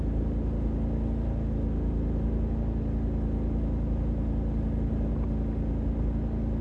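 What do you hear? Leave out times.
Beaver Dam mud motor running steadily at an even speed, pushing a jon boat under way.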